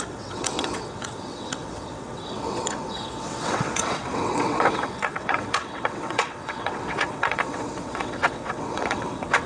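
Small scattered metallic clicks and taps of a hex bolt and washer being fitted and hand-threaded through a bracket into a headlight housing; the clicks come more often from about halfway through.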